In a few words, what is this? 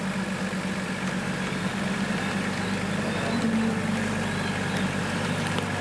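truck engine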